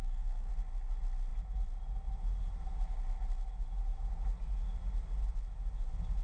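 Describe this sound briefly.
Car driving along, heard from inside the cabin: a steady low rumble of engine and road, with three short knocks spread through.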